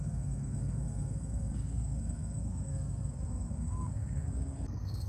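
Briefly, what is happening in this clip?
Outdoor garden ambience of insects: a steady high-pitched trill over a low steady rumble.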